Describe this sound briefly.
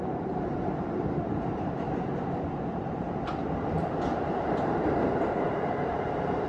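R160 subway car heard from inside while running at speed: a steady rumble of wheels on rail under an even hum, with a few sharp clicks as the wheels cross rail joints.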